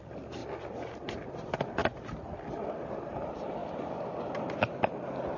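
Skateboard wheels rolling on a concrete driveway, the rumble growing louder as the board approaches, with a few sharp clicks along the way.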